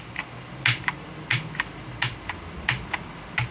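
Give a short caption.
1STPLAYER STEAMPUNK mechanical keyboard with clicky white switches being typed on: each keystroke a click with the key bottoming and topping out, higher-pitched and milder than blue switches, the O-ring-damped W, A, S and D keys quieter than the rest.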